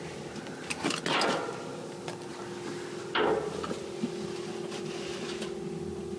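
Two sharp knocks on the empty steel 55-gallon drum, about two seconds apart, each with a short metallic ring, the first the louder, with a few lighter clicks just before. A steady low hum runs underneath.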